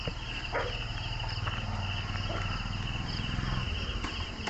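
Crickets chirping steadily in a fast, even pulsing trill, with a few faint short falling calls over it.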